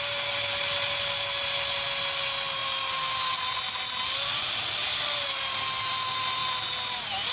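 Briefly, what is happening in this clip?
Handheld electric drill boring into the old wooden handle wedged in a sledgehammer's eye to break it out.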